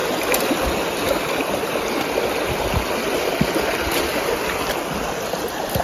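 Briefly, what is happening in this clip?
Shallow, clear creek running steadily over a rocky bed, water splashing and trickling through a small riffle.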